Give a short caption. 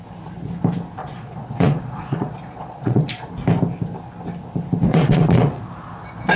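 Silicone spatula stirring thick meat sauce in a saucepan, with scattered knocks and scrapes against the pan.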